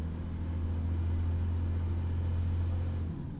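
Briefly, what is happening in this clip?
Dennis Trident double-decker bus's diesel engine working hard under load, heard from on board as a loud, low, steady drone with a regular throb.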